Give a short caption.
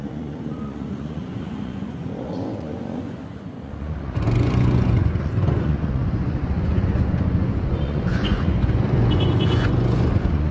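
Road traffic on a city street.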